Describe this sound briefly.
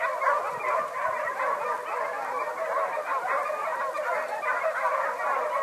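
Many dogs barking and yapping at once in the distance, a continuous overlapping chorus of short calls that never lets up.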